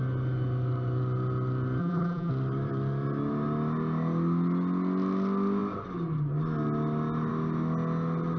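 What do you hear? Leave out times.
Car engine heard on board at full throttle on a race track.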